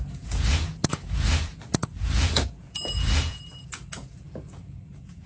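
Steel sand-casting flask being closed: the upper half, packed with Petrobond sand, is slid and settled onto the lower half, with metal sliding and scraping and several sharp metal clicks and knocks as the halves seat together.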